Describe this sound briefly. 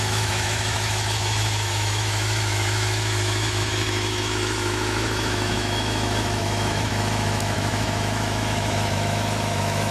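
2011 Suzuki GSX-R750 inline-four engine idling steadily through its stock exhaust.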